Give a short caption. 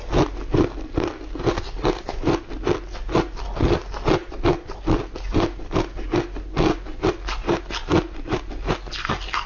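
Ice being bitten and chewed close to a clip-on microphone: a dense, continuous run of crisp crunches and crackles over a steady chewing rhythm.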